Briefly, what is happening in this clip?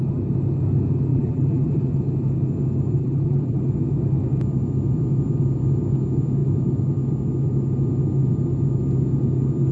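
ATR 72's twin turboprop engines and propellers droning steadily, heard from inside the passenger cabin during the descent to land. A strong, even low hum carries throughout, with a thin steady high tone above it.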